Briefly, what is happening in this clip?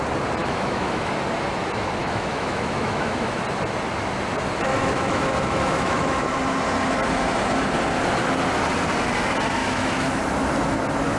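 Steady city traffic noise from the street below.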